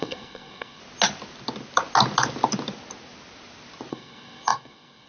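A few scattered keystrokes on a computer keyboard, with near silence between them: a single tap about half a second in, a quick run of taps around one and a half seconds in, and one more tap near the end.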